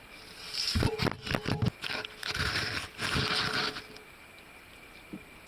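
A skunk and a raccoon scuffling over food on wooden deck boards: a quick run of five or six sharp knocks and thumps, then a couple of seconds of rough scraping and rustling.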